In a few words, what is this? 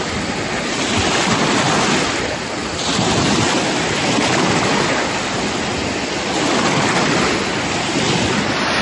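lake waves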